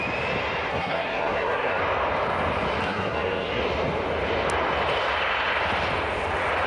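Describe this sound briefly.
Jet engines of a CRJ regional jet rolling down the runway.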